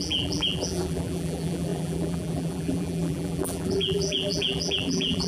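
A small bird chirping in a fast, even series, about six short two-note chirps a second; it stops about half a second in and starts again near the end. A single sharp click comes just before the chirping resumes.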